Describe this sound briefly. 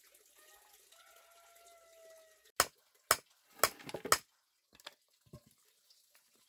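A hammer striking a wooden plank bench: a few scattered blows.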